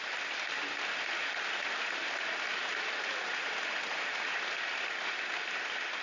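Large hall audience applauding steadily: a dense, even clatter of many hands clapping.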